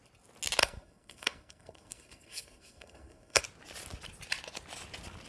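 Mascara packaging being opened by hand: scattered crinkling and tearing with a few sharp clicks, getting busier from about four seconds in.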